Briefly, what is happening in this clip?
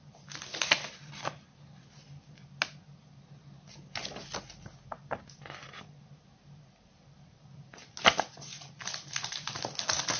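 Unboxing handling noise: cardboard box flaps and packaging handled, with plastic wrap and paper crinkling and rustling in irregular spells and scattered sharp clicks and taps.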